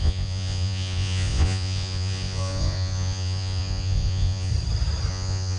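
Steady high-pitched drone of a forest insect chorus over a low rumble, with a few sharp clicks, the loudest about one and a half seconds in.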